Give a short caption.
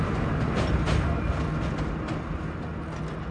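Vintage IRT Lo-V subway train running on the rails, its wheels clicking over rail joints. The sound fades away steadily.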